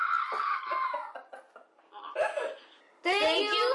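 Children's voices: a boy's long, high-pitched cry in reaction to the spicy ramen, fading about a second in. After a short lull, several children start singing loudly together near the end.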